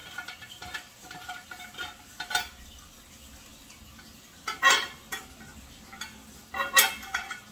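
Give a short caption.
Metal ceiling light fixture being taken down: small clicks as its center screw is loosened.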